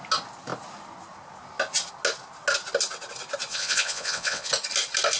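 A utensil scraping and tapping inside a small blender's jar, clearing pastry mix out into a bowl: a few scattered taps at first, then a quick, busy run of scrapes and clicks from about three seconds in.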